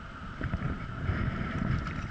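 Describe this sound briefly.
Shallow river water sloshing and splashing around a wading angler's legs and hand as a small hooked fish is brought in and grabbed at the surface, with a few louder splashes.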